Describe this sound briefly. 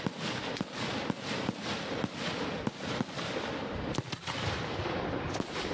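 Daytime aerial fireworks.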